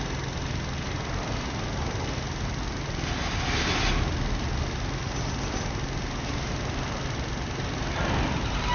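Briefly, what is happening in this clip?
Freight train of covered hoppers rolling slowly through a grade crossing: a steady low rumble of cars and wheels, with about five sharp clanks from the cars and couplers.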